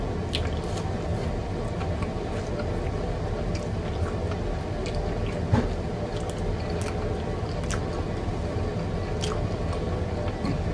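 Close-up chewing and biting of fried catfish nuggets and mac and cheese, with scattered sharp mouth clicks over a steady low background.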